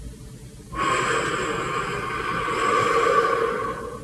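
A person's long, slow deep breath out through the mouth, starting about a second in and lasting about three seconds, growing a little louder before it ends.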